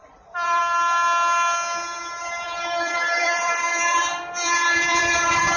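Electric locomotive horn of the approaching Rajdhani Express (hauled by a WAP-7) sounding one long blast from about half a second in, breaking off briefly past the middle and then sounding again. Near the end the rumble of the train coming through at speed rises under the horn.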